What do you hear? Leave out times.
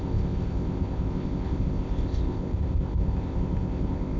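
Cabin noise of an Airbus A320-200 taxiing: a steady low rumble from the engines at taxi power and the airframe rolling over the taxiway, with a faint steady whine above it.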